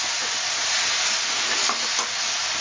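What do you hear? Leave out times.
Cabbage, potatoes and prawns sizzling in oil in a kadai as a metal spatula stirs them, with a few sharp clicks of the spatula against the pan.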